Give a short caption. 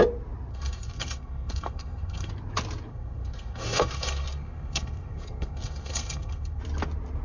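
Knife cutting fruit.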